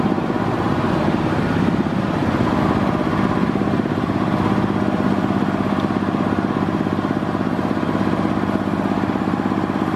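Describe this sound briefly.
A small engine running steadily at one even speed, a constant hum that does not change in pitch.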